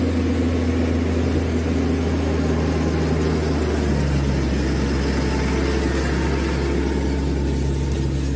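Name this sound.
tractor engine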